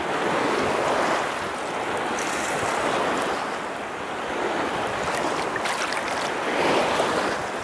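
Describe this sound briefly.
Small sea waves washing and slapping in shallow water.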